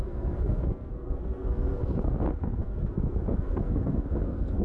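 A boat's motor running steadily under way, with wind buffeting the microphone.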